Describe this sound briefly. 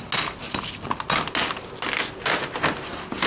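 Handmade hard candy being cut and handled.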